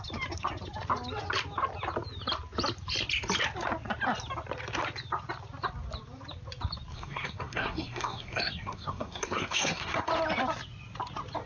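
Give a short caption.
Flock of hens and roosters clucking while they peck at coconut halves and grain, with a steady patter of sharp peck taps.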